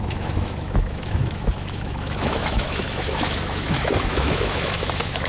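Boat motor running with a steady low hum while a hooked coho salmon thrashes and splashes at the surface beside the boat, the splashing growing in the second half. A few sharp knocks come through, including one right at the start.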